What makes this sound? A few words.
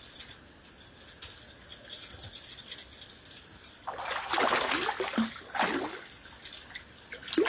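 water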